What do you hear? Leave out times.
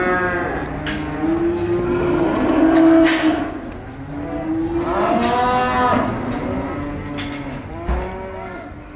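Several cattle mooing over one another in a continuous chorus of overlapping calls, some high-pitched.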